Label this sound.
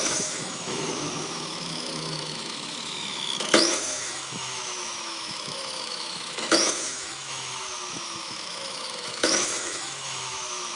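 miter saw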